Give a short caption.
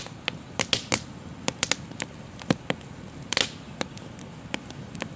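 Open wood fire crackling.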